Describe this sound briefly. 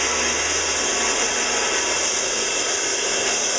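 Percussion ensemble playing: a low rumble.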